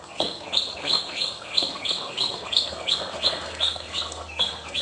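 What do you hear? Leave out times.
A bird chirping.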